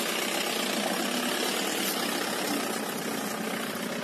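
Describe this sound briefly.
Jeep engine running as it drives through a shallow, rocky river.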